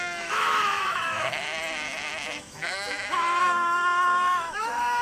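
Sheep bleating: a run of three long, loud, drawn-out bleats with short breaks between, the middle one held at a steady pitch, calls so sustained they sound almost like a person yelling.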